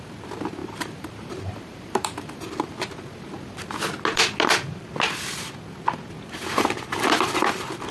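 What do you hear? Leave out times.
Crinkling of a plastic snack pouch handled and turned over in the hands, in scattered crackles.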